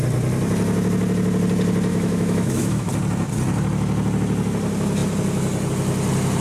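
Nissan 300ZX's 3.0-litre V6 running at low revs while the car creeps forward, its note wavering in pitch around two and a half seconds in; the owner says the engine still has a misfire.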